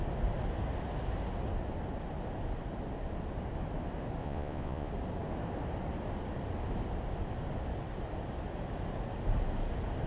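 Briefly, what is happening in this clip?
Sea surf churning against the rocks below, with wind on the microphone.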